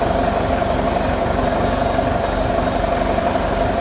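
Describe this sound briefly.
Steady mechanical hum of a motor.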